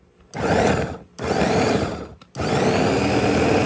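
Electric mini food chopper with a press-down top, chopping soft boiled vegetables in pulses. The motor is off at first, starts about half a second in, cuts out twice briefly, then runs steadily from about two and a half seconds in.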